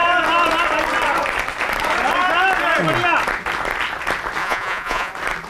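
A studio audience applauding after a comic punchline, with several voices calling out over the clapping for roughly the first three seconds, after which the clapping carries on alone.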